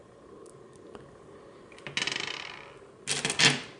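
Polished tumbled stones clinking against one another as a hand sorts through them: a quick, fading rattle about two seconds in, then a few sharper clicks near the end.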